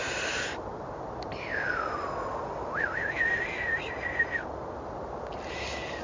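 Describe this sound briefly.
A woman whistling through pursed lips: a wordless, wandering tune of long falling slides, a held note and runs of quick up-and-down swoops ending in a warble, with sharp breaths taken between phrases.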